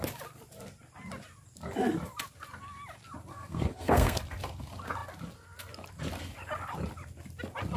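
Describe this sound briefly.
A flock of native chickens clucking around their feeder as they are fed.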